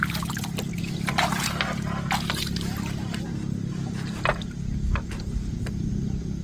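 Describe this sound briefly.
A steady low engine hum.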